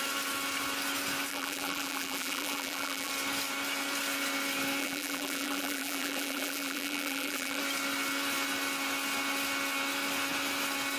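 Novena Blackberry 1200 W blender motor running steadily at full speed, grinding whole cinnamon sticks to powder in its stainless-steel jar on a finishing run. It makes a steady whine over the hiss of the grinding spice.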